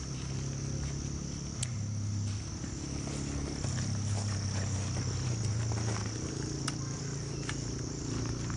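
Steady high-pitched chirring of insects, with a low hum underneath that shifts slightly in pitch and a few faint clicks.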